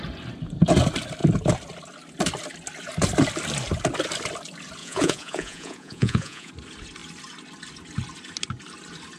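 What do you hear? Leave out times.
Water trickling and splashing.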